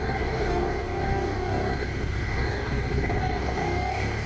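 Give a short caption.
Ducati Streetfighter 848's L-twin engine running under way, holding a steady note.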